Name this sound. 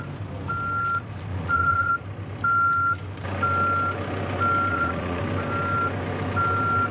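backhoe loader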